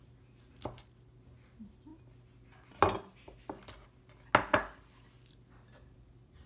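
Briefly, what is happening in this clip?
Chef's knife chopping green onions on a bamboo cutting board.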